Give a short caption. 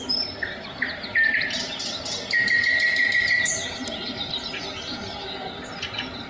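Nightingale singing at dawn: separate phrases of whistles, clicks and fast repeated notes.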